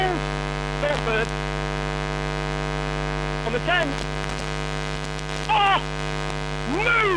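Steady electrical hum with many overtones throughout. Short distant cries break in every second or two.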